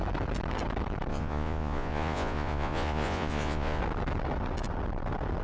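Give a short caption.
1929 Ford Model A speedster's four-cylinder engine running on the road, buried under heavy wind buffeting on the microphone of the open car. The recording is loud and distorted.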